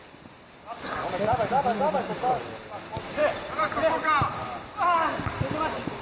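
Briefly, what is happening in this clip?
Men's voices from players and spectators calling and talking across an outdoor football pitch, indistinct.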